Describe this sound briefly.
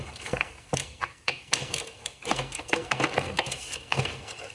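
Ryobi cordless drill-driver backing screws out of a plastic headlight housing in three short runs, with clicks and knocks from handling the housing between runs.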